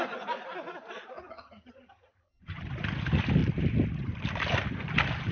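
A group of men laughing, fading out about two seconds in; after a brief silence, wind buffeting the microphone and sea water splashing against a small outrigger boat.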